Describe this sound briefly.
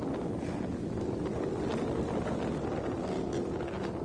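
Engines of a large group of cruiser motorcycles riding together at motorway speed, a steady loud drone heard from a bike among the pack, with wind buffeting the microphone.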